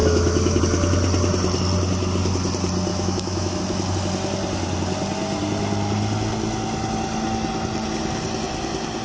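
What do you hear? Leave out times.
Mercury 8 hp outboard motor running on a small boat.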